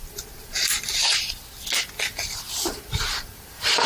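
A sheet of cut adhesive vinyl being handled close by: faint crinkling rustles broken by a few sharp crackling clicks, the sharpest at the very end.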